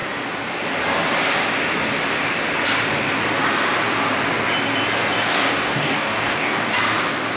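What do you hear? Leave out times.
Wine bottling line running: steady loud machine noise from a rotary bottle filler and capper, with frequent short clicks and knocks from the mechanism and the bottles moving through it.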